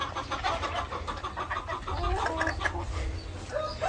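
Modern Game Bantam pullets clucking and giving short calls, with a rising-and-falling call about two seconds in.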